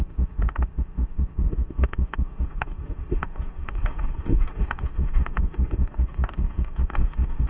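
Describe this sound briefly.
Mountain bike ridden fast over a rough forest dirt trail, heard from a camera fixed to the rider or bike.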